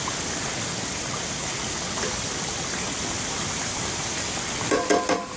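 Fish frying in hot oil in a cast iron skillet, giving a steady sizzle. Near the end come three quick metallic clinks from metal tongs.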